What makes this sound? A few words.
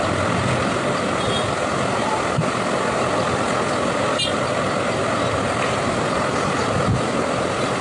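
background noise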